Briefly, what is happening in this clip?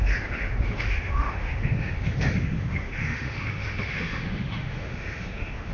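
Outdoor ambience of birds calling repeatedly over a steady low rumble.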